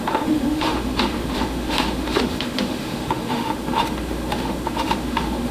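Light, irregular clicks, about two or three a second, as a jam bolt is turned by hand to lock the micrometer adjustment plate on the bearing frame of a Flowserve Durco ANSI 3A pump.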